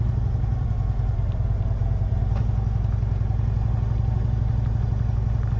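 Harley-Davidson Electra Glide Ultra Classic's V-twin engine running steadily, with an even, fast pulse from its firing strokes.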